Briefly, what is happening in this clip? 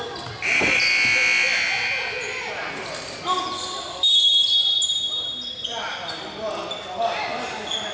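A basketball game in a gym: players' and spectators' voices echoing in the hall, with a basketball bouncing on the hardwood floor.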